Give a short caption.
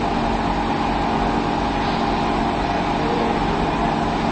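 Steady background hum and hiss, with a constant tone band near 1 kHz and low hum underneath; nothing starts or stops.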